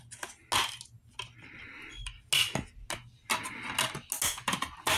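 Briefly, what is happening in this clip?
Plastic DVD case and disc being handled and opened: a run of sharp plastic clicks and snaps with some rustling.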